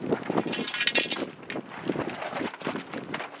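Plastic tarp rustling and crinkling as it is handled and pulled up on its ropes and pole, loudest near the start, with a run of irregular scuffs and knocks.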